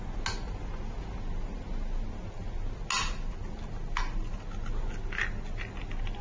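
Ring-pull lid of a small metal cat food tin being levered open with a fingertip: a few sharp metallic clicks, the loudest about three seconds in, with fainter ones after.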